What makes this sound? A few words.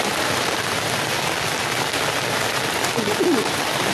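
ambient noise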